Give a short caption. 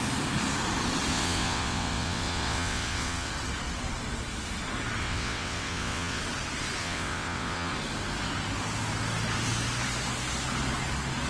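Small 0-4-0 saddle-tank steam locomotive hissing steadily, steam blowing from its open cylinder drain cocks as it starts its train and pulls away.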